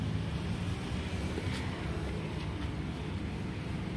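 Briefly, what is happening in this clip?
Road traffic: a steady low rumble.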